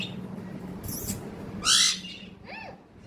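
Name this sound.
parrot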